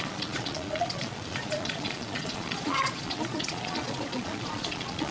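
Hot oil sizzling and crackling in a wok around pan-fried sole: a steady fizz with many small pops. A brief squeak about three seconds in.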